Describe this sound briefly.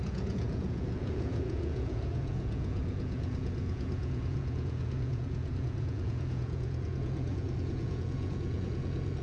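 Touring motorcycle's engine running steadily at low speed in slow traffic, heard from on the bike.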